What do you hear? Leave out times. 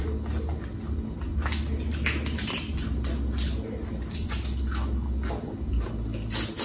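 Eating sounds: irregular crunches and clicks of boiled crawfish shells being cracked and peeled by hand and of bites into corn on the cob, with chewing.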